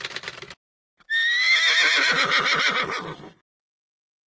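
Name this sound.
animal call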